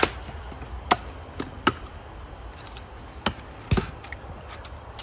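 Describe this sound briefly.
An axe chopping into wood.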